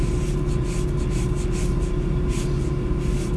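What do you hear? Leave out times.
Mechanical pencil graphite scratching on sketchbook paper in quick, repeated shading strokes, over a steady low hum.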